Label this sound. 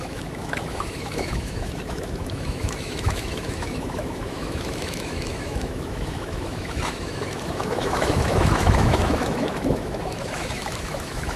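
waves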